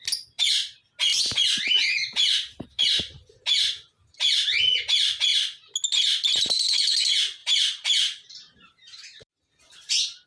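Fischer's lovebirds squawking: a loud run of shrill, harsh calls one after another, with a fast rattling stretch in the middle, then two shorter calls near the end.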